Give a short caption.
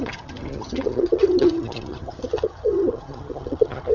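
Domestic pigeons cooing.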